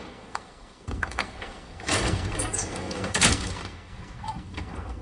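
An old lift's manual doors being shut. A latch clicks, then a metal gate slides with a rattle and a brief high squeak, and it shuts with a loud clunk about three seconds in. A smaller knock comes near the end over a low steady hum.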